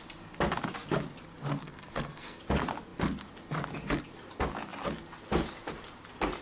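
Dual-action polisher with a foam pad working polish over car paint: a faint steady motor hum under a string of uneven knocks, roughly one every half second to a second.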